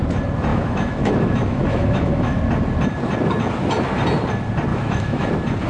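Killer whales underwater, heard through a hydrophone: a quick, irregular series of echolocation clicks, with a faint call and a low rumble underneath.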